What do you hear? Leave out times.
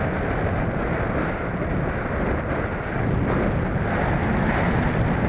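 Air rushing over the onboard camera of a radio-controlled glider in flight.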